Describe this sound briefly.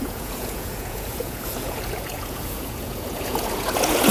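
Steady wash of seawater lapping against the rocks of a stone seawall.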